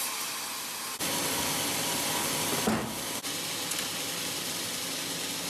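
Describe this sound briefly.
Band sawmill blade cutting through a large burled hardwood log: a steady rushing hiss with a faint high whine, broken into stretches by abrupt changes.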